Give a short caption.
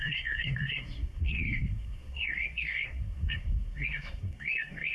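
White-throated thrush singing: a long run of short, varied whistled phrases, one after another with brief gaps, over a low rumbling background noise.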